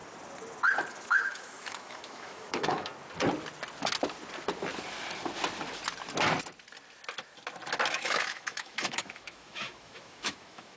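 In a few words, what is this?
van engine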